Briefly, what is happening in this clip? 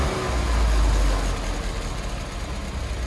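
Robur truck's air-cooled petrol engine running.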